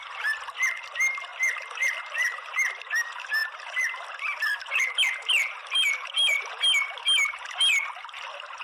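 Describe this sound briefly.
Greater green leafbird (cucak ijo) calling.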